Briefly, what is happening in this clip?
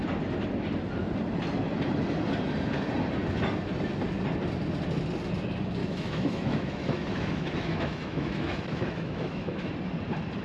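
Freight train of covered hopper cars rolling past close by: a steady rumble of steel wheels on rail with a run of repeated wheel clicks.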